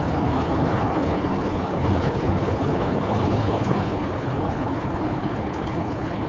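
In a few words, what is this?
mechanical rumble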